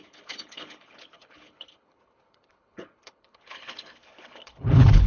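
Burning charcoal crackling and popping as sparks fly, in clusters of sharp clicks with a short lull about one and a half seconds in. Near the end a sudden, much louder deep rumble sets in and stays.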